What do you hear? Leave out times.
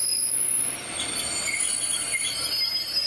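A train running past with its wheels squealing on the rails.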